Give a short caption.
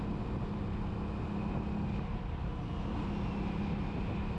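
Steady engine hum and road noise from a vehicle travelling along a road, with a few brief faint high tones in the traffic.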